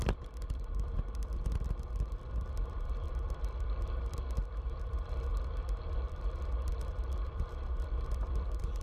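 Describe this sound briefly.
Wind buffeting a handlebar-mounted action camera's microphone, with tyre noise from a road bike rolling on asphalt.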